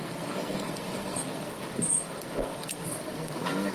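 A few light clicks and taps as fingers handle and press a smartphone's screen and frame, starting about halfway in, over a steady low background hum.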